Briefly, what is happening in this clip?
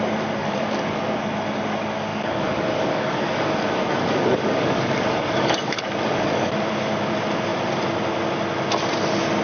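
Volvo truck's diesel engine running steadily under way, with road and tyre noise, heard from inside the cab.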